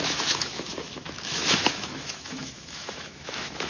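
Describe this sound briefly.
Nylon pack fabric rustling and a plastic strap slider scraping and clicking as fingers push and rock it onto its sewn-in rail on the backpack shoulder strap. The sound is a faint, irregular run of scratches and small clicks.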